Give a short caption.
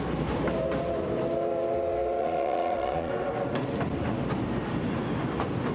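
Steam whistle of the C58 363 steam locomotive: a short blast.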